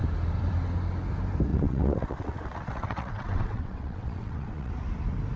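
Steady road and engine noise inside a moving car: a low rumble under tyre hiss, a little rougher about one and a half seconds in.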